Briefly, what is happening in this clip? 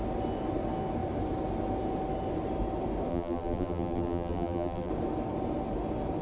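Steady noise of marble-processing factory machinery: a constant pitched tone over a low rumble, unchanging throughout.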